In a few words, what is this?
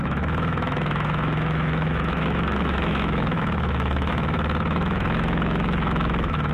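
boat engine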